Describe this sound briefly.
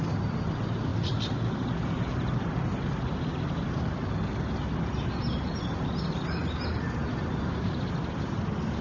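Steady low rumbling noise.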